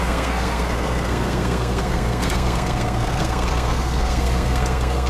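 A SsangYong Musso heard from inside its cabin, driving slowly in second gear through deep snow: a steady low engine drone under an even rush of tyre and road noise, with a few faint clicks.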